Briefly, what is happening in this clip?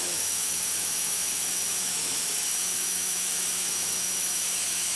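Blade mCP X BL micro RC helicopter in flight, heard from a camera mounted on it: the brushless motor and rotors make a loud, steady high whine over a rushing noise. The whine's pitch dips briefly a few times as the throttle shifts.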